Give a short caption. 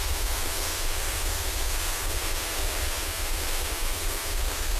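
Loud, steady hiss like static, with a low hum underneath; nothing else stands out from it.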